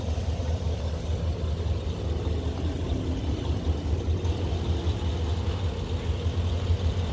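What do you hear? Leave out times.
Chevy Silverado 3500HD pickup's engine idling steadily, a low even hum.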